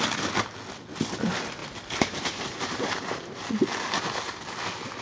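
Paper and plastic packaging rustling and crinkling as it is handled and unwrapped, with small clicks. Two brief, faint voice-like sounds come about one and three and a half seconds in.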